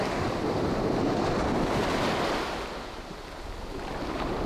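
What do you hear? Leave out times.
Surf washing up a sandy beach in two swells.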